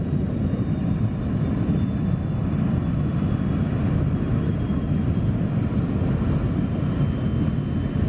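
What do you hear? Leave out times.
Jet Provost T5's Viper turbojet running at low, taxiing power: a steady loud rush with a high turbine whine that drifts gently in pitch.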